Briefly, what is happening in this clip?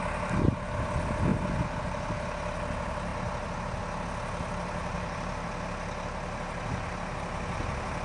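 Diesel engine of a heavy Volvo log truck running steadily as it pulls loaded log trailers slowly forward.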